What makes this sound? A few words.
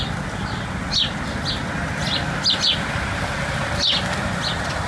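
bird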